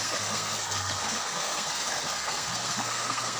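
Steady, even hiss of a shallow stream's flowing water, with a faint steady high tone over it.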